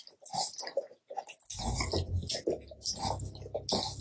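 Black Labrador retriever licking and biting into a mound of raw minced meat: quick, irregular wet mouth smacks and clicks. A low steady rumble joins in at about two seconds and carries on under the smacking.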